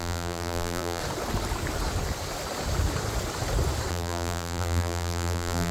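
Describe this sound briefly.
A rocky mountain stream rushing steadily over and between boulders, with a low rumble coming and going.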